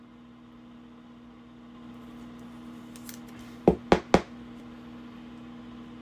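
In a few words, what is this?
card pack wrapper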